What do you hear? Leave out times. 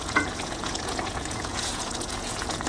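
Oxtail stew in tomato sauce bubbling and crackling at a boil in a pot.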